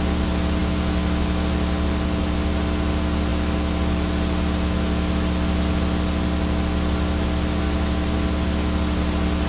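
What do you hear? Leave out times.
Steady electrical hum with an even hiss, unchanging throughout: noise in the recording itself, with no sound of the arena coming through.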